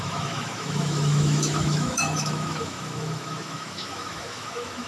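Two sharp clinks of a metal spoon against a balut egg's shell, one about two seconds in and one near the end, over a low steady hum that swells and fades in the first half.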